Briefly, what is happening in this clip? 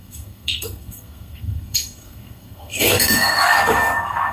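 Metal spoons and chopsticks clinking and scraping against ceramic bowls during a meal.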